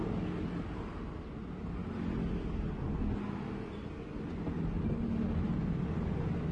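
Truck engine running steadily under way, heard from inside the cab, with a low hum and a constant rumble of road noise.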